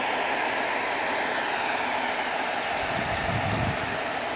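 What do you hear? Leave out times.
Freight train of open-top wagons rolling away along the track: a steady rushing of wheels on rail, with faint high ringing tones slowly falling in pitch.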